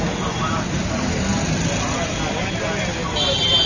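Busy street traffic: engines of passing auto-rickshaws and motorbikes, with a crowd chattering in the background. A high, steady tone comes in suddenly near the end.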